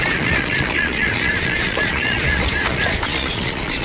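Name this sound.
bird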